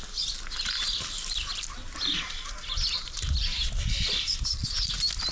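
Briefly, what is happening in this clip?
Small birds chirping in quick, high, short notes, over and over.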